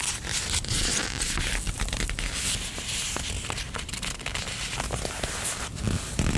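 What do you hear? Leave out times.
Fingertips rubbing and pressing the paper pages of a traveler's notebook, with stickers and washi tape crinkling and the paper rustling.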